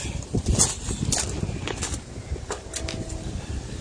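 Footsteps on gravel with a string of irregular clicks and knocks from moving about.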